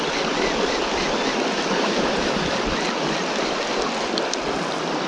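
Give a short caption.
Shallow river water running over a gravel riffle right by the microphone: a steady rushing and babbling.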